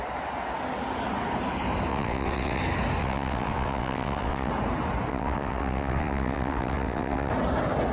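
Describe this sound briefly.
Steady traffic noise from a busy multi-lane road, with vehicles passing.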